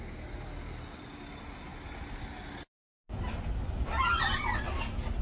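Ambulance engine and road noise, a steady low rumble: first heard from the street as the ambulance pulls up, then, after a half-second dropout to silence about two and a half seconds in, louder from inside its moving rear cabin. About a second after the cut a brief wavering high-pitched squeal rises over the rumble.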